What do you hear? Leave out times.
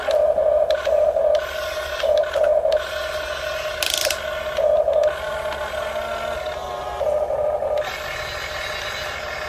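Huina 1350 RC excavator's electric gear motors whining in short stop-start bursts as the boom, arm and bucket move.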